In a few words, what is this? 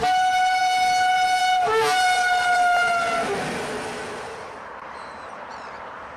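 train horn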